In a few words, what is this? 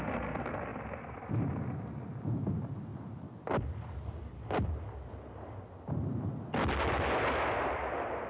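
explosion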